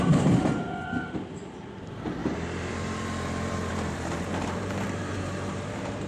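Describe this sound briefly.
Meitetsu 3300-series and 3100-series electric express train running over a level crossing.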